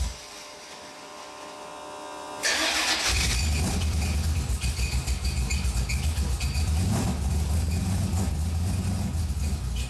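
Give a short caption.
Carbureted V8 in a Mazda Miata trying to start cold.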